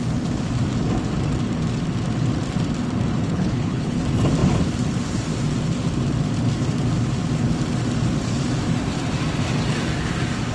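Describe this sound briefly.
Steady low drone of a moving vehicle's engine and tyres on a wet road, heard from inside the cabin, with rain.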